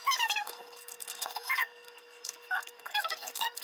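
A metal pick grinding and scraping into a plaster excavation block, giving several short high squeaks with sharp scraping clicks between them.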